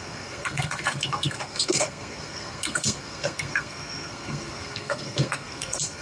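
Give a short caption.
Computer keyboard being typed on, faint, irregular keystrokes in short flurries with pauses between, as a file name is entered.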